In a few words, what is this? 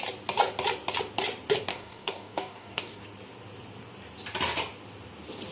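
spatula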